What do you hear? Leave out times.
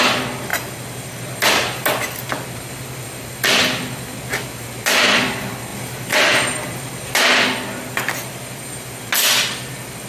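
Kitchen knife chopping through raw chicken into a plastic cutting board.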